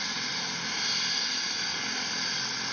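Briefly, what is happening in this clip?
Helicopter running steadily on the ground, not yet lifting off: an even, loud rushing noise with a thin high whine.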